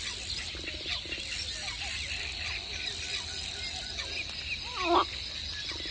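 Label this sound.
animal calls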